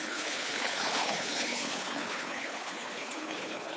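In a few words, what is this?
motorcycle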